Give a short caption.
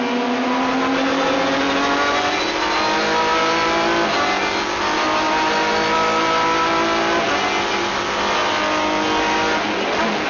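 Renault Mégane Trophy race car's 3.5-litre V6 heard from inside the cockpit, under racing acceleration.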